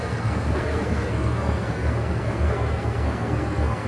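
Car ferry underway, its engines giving a steady low rumble under an even hiss of water and wind.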